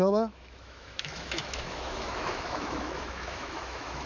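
Sea water washing and surging among the concrete blocks of a breakwater, a steady rushing that builds from about a second in, with a few light clicks near its start.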